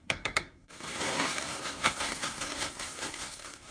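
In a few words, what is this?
leaves rustling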